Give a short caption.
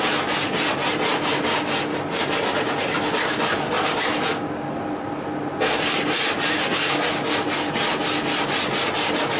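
A wide bristle brush scrubbing oil paint onto a stretched canvas in quick back-and-forth strokes, a dry scratchy rasp that comes in four runs with short pauses between them.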